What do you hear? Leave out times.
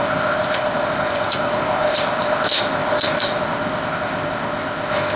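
Carving knife taking short slicing cuts off a small wooden bird blank held in the hand: irregularly spaced scraping strokes, a few of them sharp and crisp, with a faint steady hum behind.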